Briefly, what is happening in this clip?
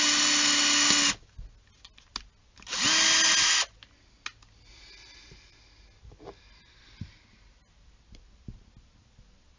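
Electric drill boring small pilot holes into wooden topwater lure bodies for the line-tie screw eyes: two runs.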